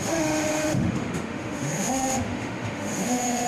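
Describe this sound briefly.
Kawaguchi KM360 servo-driven hydraulic injection molding machine running: whining tones from the servo pump drive that shift and glide in pitch as it moves through its stages.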